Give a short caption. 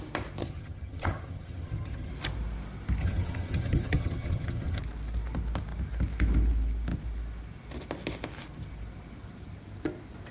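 Fingertips pressing and patting balls of kachori dough flat on a wooden tabletop: soft, irregular pats and rubs, with a few sharp clicks.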